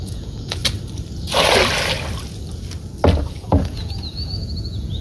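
A cast net thrown from a small boat lands on the water with a splash about one and a half seconds in. About a second and a half later come two dull knocks, close together.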